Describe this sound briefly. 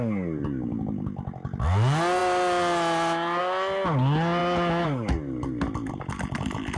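Husqvarna 592 XP two-stroke chainsaw at full revs in the felling cut of a large fir, easing off and opening up again a few times.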